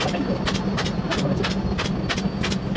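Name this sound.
staple gun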